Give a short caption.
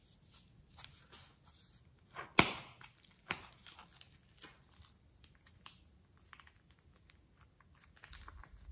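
Foam beads being squeezed out of a plastic piping bag onto slime: the bag crinkles and the beads crackle in irregular clusters of small clicks.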